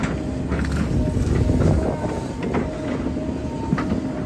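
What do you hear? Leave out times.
Hydraulic excavator running, its diesel engine and hydraulics droning steadily with a whine that comes and goes, as the bucket presses and smooths mud on an earth embankment. Scattered clanks and knocks throughout.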